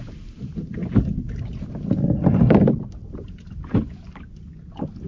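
Knocks and clunks of handling on a small fishing boat, with a louder clatter about two and a half seconds in, over a low rumble of water and wind against the boat.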